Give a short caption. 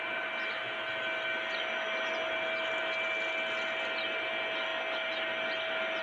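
A phone speaker plays a recording of the constant hum from a wastewater treatment plant, recorded from a fourth-floor flat with the windows closed: a steady drone with one strong held tone and a few fainter higher tones over a hiss. The residents suspect a turbine or other plant equipment that is not working properly.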